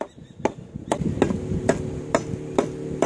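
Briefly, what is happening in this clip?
Machete blade chopping a notch into a wooden log.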